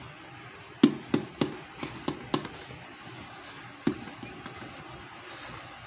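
A kitchen knife cutting a piece out of a baked bread on a steel tray: a quick run of about six sharp clicks and taps about half a second in, then one more tap about three and a half seconds in.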